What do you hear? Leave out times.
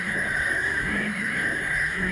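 Superbike engine at race pace, recorded onboard. Its pitch climbs in steps as it pulls through the gears.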